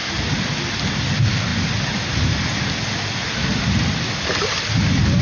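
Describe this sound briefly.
Heavy rain falling steadily, an even hiss.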